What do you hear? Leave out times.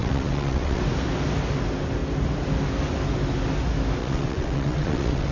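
Steady drone of a ferry's engines, with a few held low hum tones under a wash of wind and rushing water.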